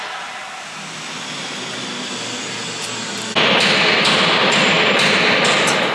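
Metalworking noise in a locomotive workshop. After a steady lower background, a loud clatter of steel being worked starts suddenly about halfway through, with sharp hammer-like strikes roughly twice a second, and it fades toward the end.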